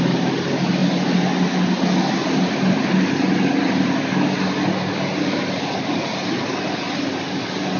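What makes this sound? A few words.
boat engine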